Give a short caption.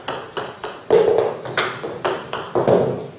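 Table tennis serving practice with 40 mm balls: sharp clicks of the paddle striking the ball and the ball bouncing on the table, repeated over and over. Between serves come short runs of quick ticks as the balls bounce and roll back.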